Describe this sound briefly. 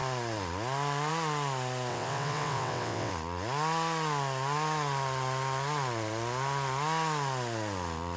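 Two-stroke gas chainsaw cutting through a dead tree trunk, running at high revs with its pitch dipping and recovering over and over as the chain bites into the wood.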